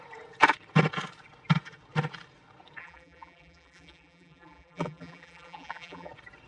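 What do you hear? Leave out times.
Digging and working wet, muddy soil: irregular scrapes and knocks of a metal digging tool in the earth, and wet squelching as a foot is pushed down into the muddy hole.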